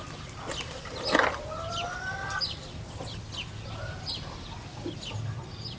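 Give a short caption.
Roosters crowing several times and hens clucking, with scattered sharp clicks and taps throughout.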